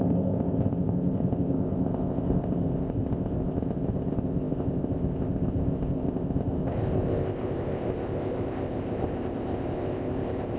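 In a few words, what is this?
car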